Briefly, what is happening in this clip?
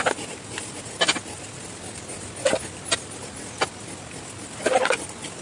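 Metal spoon clinking and scraping against a glass cup while scooping out and spreading a thick whipped curd cream: scattered soft clicks and taps, a few of them sharper.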